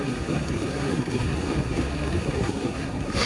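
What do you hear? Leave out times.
Passenger train running along the track, heard from inside the coach at the window: a steady low rumble of wheels on rail.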